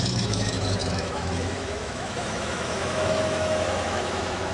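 Engine of a vintage open touring car running at low speed as it drives slowly past, a steady low hum.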